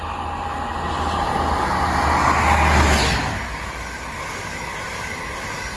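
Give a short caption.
Class 43 HST diesel power car approaching at speed.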